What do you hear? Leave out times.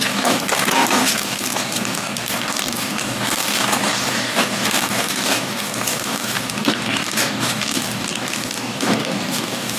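A plastic bag crinkling and rustling.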